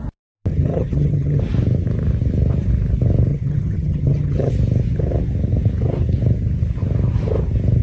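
Domestic cat purring: a low, steady rumble that swells and fades with each breath, starting about half a second in.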